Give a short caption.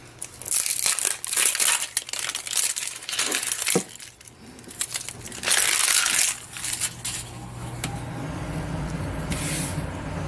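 Crinkling and tearing of the plastic wrap being peeled off a plastic toy capsule ball, in irregular bursts.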